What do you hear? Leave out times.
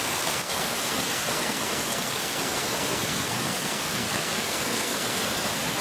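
A muddy flash flood surging down a gravel channel, carrying rocks and debris. The water makes a steady, loud rush.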